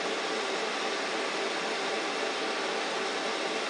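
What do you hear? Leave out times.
Metal lathe running steadily while a turning tool takes a slow-feed cut along a 2.5-inch aluminum bar: an even machine whir with faint steady tones in it.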